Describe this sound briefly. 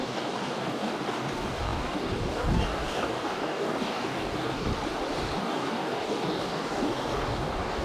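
Shallow stream running over a stony riffle, a steady rush of water.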